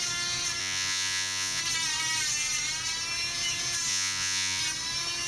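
Electric pet nail grinder running with a steady high whine while grinding a Labrador's nails; its pitch sags slightly about one and a half seconds in and then recovers.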